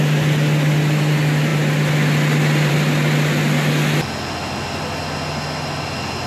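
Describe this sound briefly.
Olive oil mill machinery running steadily.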